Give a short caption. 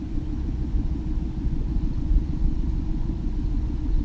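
Small boat's outboard motor running steadily at trolling speed: an even, low rumble with a steady hum over it.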